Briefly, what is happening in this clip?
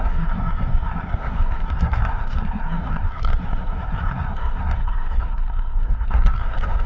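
Arctic Cat vehicle driving at a steady pace, its motor holding a constant whine over a heavy low rumble of wind and bumps on the hood-mounted camera.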